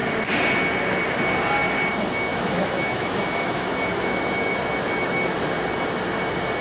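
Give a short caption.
High-speed 1+6 skip stranding machine (630 mm bobbins) running: a steady whir with a constant high-pitched whine.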